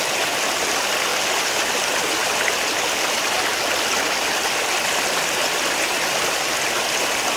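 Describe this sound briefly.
Water flowing in a stream, a steady, even rush that holds the same level throughout.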